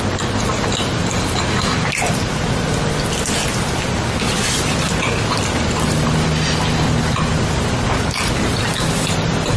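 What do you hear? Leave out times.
A person biting into and chewing a mouthful of pepperoni pizza, with scattered wet mouth clicks and smacks.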